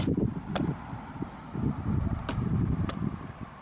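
A baseball smacking into a rebounder net and leather gloves during a game of catch. There are four short, sharp cracks, the loudest just after the start and another about halfway through, over a low rumble of wind on the microphone.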